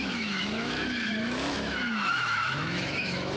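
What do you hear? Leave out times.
A car engine revving hard with its tires squealing and skidding, as in donuts or a burnout.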